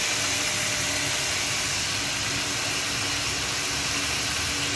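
Diced pork and garlic cloves frying in a pan, a steady sizzling hiss, as oyster sauce and dark soy sauce are stirred in.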